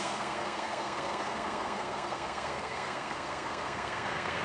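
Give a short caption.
Tatra 813 8x8 trial truck's diesel engine running and revving as it works through mud, with short sharp hisses of compressed air from its air brakes several times.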